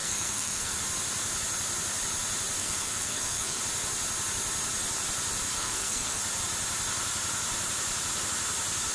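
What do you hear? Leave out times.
Large vertical band saw running as a white teak (gmelina) plank is fed through the blade, cutting it lengthwise: a loud, steady high whine over a hiss.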